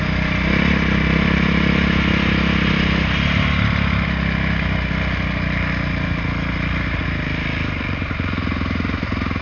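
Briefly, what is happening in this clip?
Dirt bike engine running at low, varying throttle, picked up by a helmet-mounted camera. It is steady, with a few shifts in pitch as the throttle changes.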